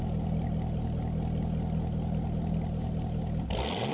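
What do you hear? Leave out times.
Corvette V8 through a Borla exhaust with the resonators deleted, idling with a steady deep note.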